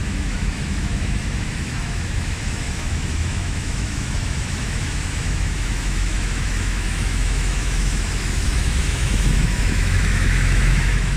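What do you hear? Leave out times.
Rain falling and traffic on a wet city street.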